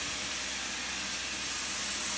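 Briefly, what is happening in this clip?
Sawmill machinery running steadily, a continuous engine-and-saw noise without pauses.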